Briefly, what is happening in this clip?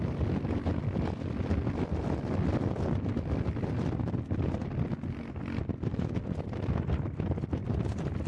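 Motorcycle riding at speed, with wind buffeting the microphone over the steady sound of the engine.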